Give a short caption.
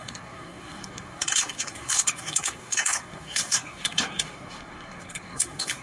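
Irregular metallic clinks, clicks and rattles of transmission-line hardware (clamp, shackles and rigging) being handled with gloved hands, over steady background noise.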